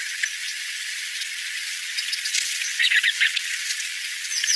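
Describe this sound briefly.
Sparrows chirping while feeding on the ground.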